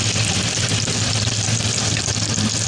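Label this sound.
frying sauce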